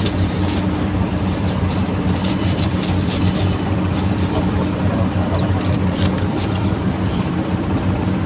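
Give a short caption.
A steady, low engine drone that holds the same pitch, with plastic crinkling and rustling in short clicks over its first two-thirds as a black plastic bag is handled.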